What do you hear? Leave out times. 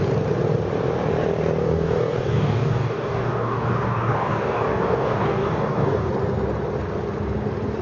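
Steady, loud rumble of jet airliner engines.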